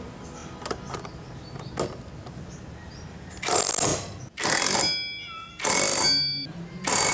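Cordless impact wrench hammering the CVT pulley nuts tight on a Yamaha NMAX 155 scooter, in four short bursts of about half a second each. A thin metallic ring follows the later bursts.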